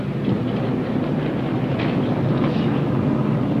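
Steady rumble of airliner cabin noise, as the plane rides through turbulence.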